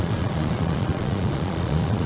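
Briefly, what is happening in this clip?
Steady cockpit noise of an Airbus A319 on final approach with flaps full: an even rush of airflow and engine noise, strongest in a low hum.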